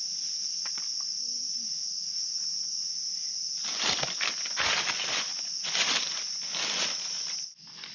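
Steady high-pitched drone of forest insects. From about halfway, crunching, rustling footsteps through dry leaf litter come in every half second or so. Near the end everything drops out for a moment, then the drone returns quieter.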